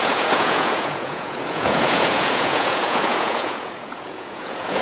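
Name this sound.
waves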